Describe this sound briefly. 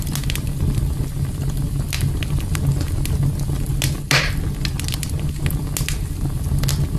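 Wood campfire crackling, with a low steady rumble under a constant scatter of small snaps. Three louder pops stand out.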